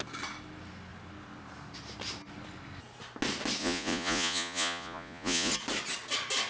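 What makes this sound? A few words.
punching bag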